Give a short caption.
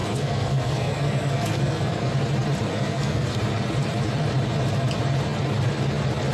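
Steady low hum of a running electric cooktop under a pan of ginger-garlic honey sauce cooking.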